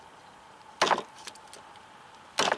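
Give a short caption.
Large chopping knife cutting into a spruce board with light wrist-flick chops.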